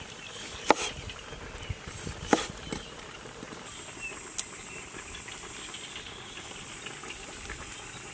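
Two sharp knocks of a cleaver chopping through a lime onto a wooden cutting board, about a second and a half apart, with a few lighter taps. Steady outdoor hiss underneath, and a faint high steady tone from about halfway through.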